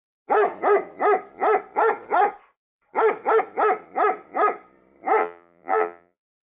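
A dog barking, fairly high-pitched: a single bark, then a quick run of six, a run of five, and two more spaced barks.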